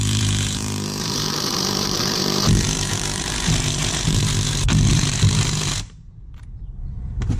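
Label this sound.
impact wrench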